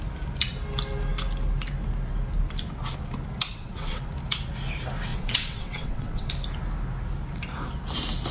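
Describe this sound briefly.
Close-miked wet chewing and mouth sounds of someone eating soft braised fish.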